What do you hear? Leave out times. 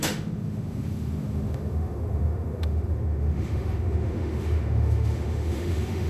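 Otis traction elevator.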